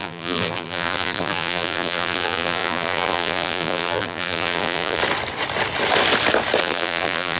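Paper and plastic packaging crinkling and rustling as it is handled, with many small crackles throughout.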